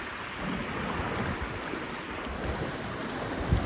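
Mountain river rushing steadily, with a few low thuds on the microphone near the end.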